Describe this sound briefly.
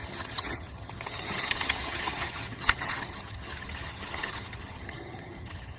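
Dry fallen leaves and twigs rustling and crackling as they are disturbed.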